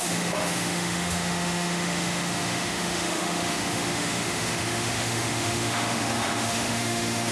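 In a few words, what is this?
car wash dryer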